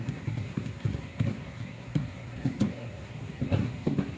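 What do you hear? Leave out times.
Rain during a heavy thunderstorm.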